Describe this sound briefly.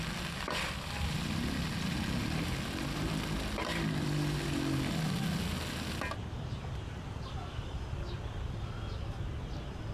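Chicken eggs and green onion sizzling in a metal wok as they are stir-fried and scooped out. A metal utensil clinks sharply against the wok several times.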